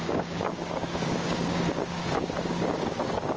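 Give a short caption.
Motorboat engine running steadily at speed while towing, over the rush of wind on the microphone and churning water.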